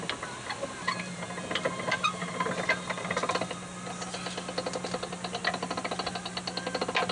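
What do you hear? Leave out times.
Hand-cranked LEM vertical sausage stuffer being worked, its gearing giving rapid, even clicking with a few louder knocks as the piston starts pushing meat into the tube.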